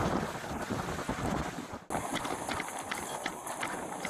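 Strong wind buffeting a police body-worn camera's microphone. About two seconds in it cuts off abruptly, leaving a quieter stretch with a string of light clicks and taps.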